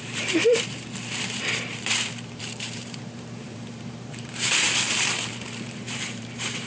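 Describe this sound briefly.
Thin plastic shopping bag crinkling in several short bursts as a cat paws and bites at it.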